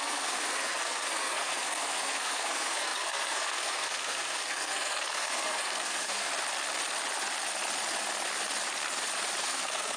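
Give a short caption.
Turbine helicopter running: a steady engine whine over the rotor and turbine noise. It is heard first from inside the cockpit.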